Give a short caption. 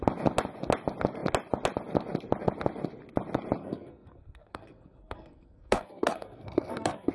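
Handgun shots fired in quick strings of several shots each, with short pauses between strings, as a shooter works through a practical-shooting stage.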